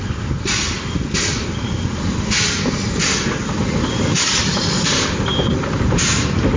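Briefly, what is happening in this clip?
FCL 353 steam locomotive working past at slow speed.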